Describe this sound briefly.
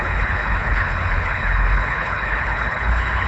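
Model freight train running along the layout track: a steady low rumble with a hiss and a faint high whine over it.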